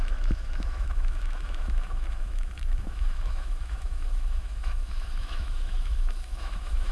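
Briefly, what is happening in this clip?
Wind buffeting a pole-mounted GoPro Hero 3's microphone as a rider slides down a powder slope.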